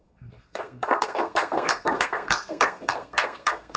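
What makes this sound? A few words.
applause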